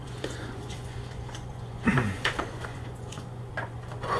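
Light clicks and small clatters of a circuit board and cables being handled on a workbench, a few scattered knocks over a steady low hum.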